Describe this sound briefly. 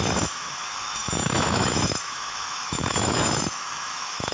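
Angle grinder with a cutting disc running with a steady high whine while it cuts grooves into a flour-mill millstone, dressing the worn grinding face.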